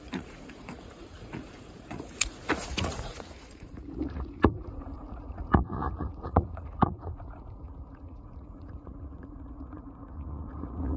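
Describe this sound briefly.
Scattered clicks and handling noise as a caught rockfish is unhooked.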